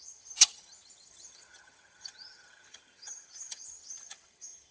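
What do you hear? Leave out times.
Screwdriver working the metal screws of a motorcycle's side panel: small metallic clicks and scrapes.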